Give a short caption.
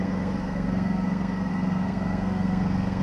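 Honda EU2200i inverter generator's single-cylinder four-stroke engine running.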